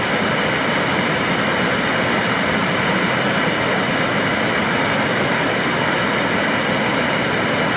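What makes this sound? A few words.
gas torch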